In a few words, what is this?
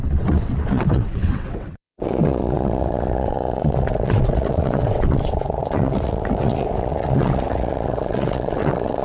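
outboard motor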